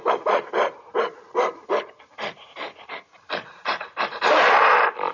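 Gorilla vocalizing: a quick run of short grunts, about four a second, then two loud roars near the end.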